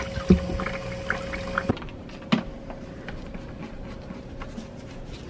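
Water pouring from a fill-station tap into a spray bottle held in a bucket, filling it to dilute degreaser, with a faint steady hum. The pour stops about two seconds in, followed by a sharp click and faint handling ticks from the bottle.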